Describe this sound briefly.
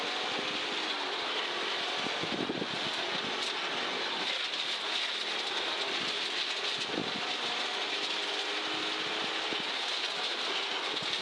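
Audi Quattro Group B's turbocharged five-cylinder engine running hard, heard from inside the cabin, its pitch rising and falling as the car drives a gravel stage, over a constant loud rush of gravel and road noise. A few sharp knocks stand out.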